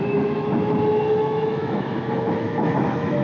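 Inside a JR Kyushu 305 series motor car: the Toshiba VVVF inverter and permanent-magnet synchronous traction motors whining, the tone slowly rising in pitch as the train picks up speed. Underneath is the rumble of wheels on rail, with a few rail-joint clicks.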